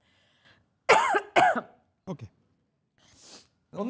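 A woman coughing: a few separate coughs with short pauses between them, the loudest a little over half a second in.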